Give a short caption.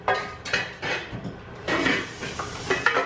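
Pots, pans and utensils clattering: a run of irregular knocks and clanks of metal kitchenware being handled.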